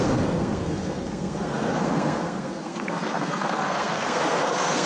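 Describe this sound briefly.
Black Sea waves breaking on the shore.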